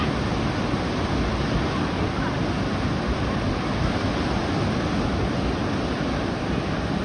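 Ocean surf breaking on a beach in stormy wind: a steady rushing noise, with wind rumbling on the microphone.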